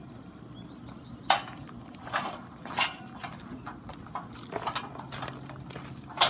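Steel scaffold parts knocking and clanking together as an end frame is fitted onto the bottom rail: a few separate knocks, with a louder cluster of clanks near the end.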